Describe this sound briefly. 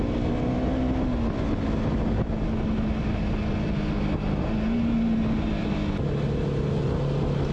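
Motorcycle engine running under way, heard from the rider's seat with wind rushing over the microphone.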